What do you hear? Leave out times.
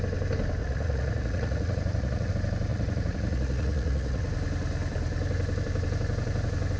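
BMW R 1150 R's air-cooled flat-twin boxer engine running steadily, heard from on the bike, with no revving up or down.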